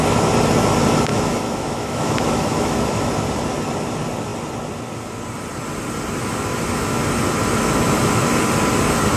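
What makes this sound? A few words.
drone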